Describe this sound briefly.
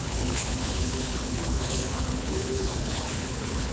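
Thin slices of raw beef sizzling on a round mesh grill over live charcoal, a steady frying hiss.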